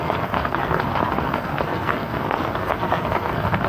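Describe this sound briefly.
Steady rain falling: a dense, even patter of many small drops.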